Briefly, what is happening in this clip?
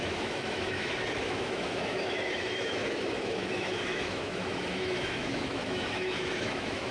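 Double-stack container freight train rolling past close by: steady noise of its well cars' steel wheels on the rails, with a faint steady tone under it throughout.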